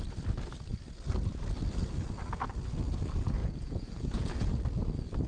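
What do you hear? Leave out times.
Mountain bike descending a dirt forest singletrack fast: wind buffets the helmet camera's microphone, and the tyres rumble over the trail with frequent rattles and knocks from the bike over roots and bumps.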